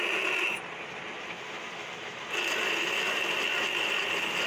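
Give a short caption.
A metal lathe cutting a screw thread into a metal shaft with a single-point tool.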